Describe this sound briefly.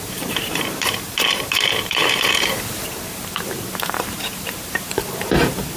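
Small plastic Magnorail parts being handled and pushed together.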